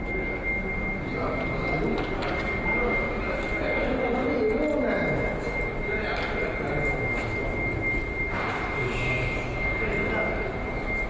Huangpu District, Shanghai - Construction
Construction workers are arranged exhibition, Standing on the third floor hall museum, The museum exhibition is arranged, Binaural recording, Zoom H6+ Soundman OKM II
Shanghai, China, 28 November 2013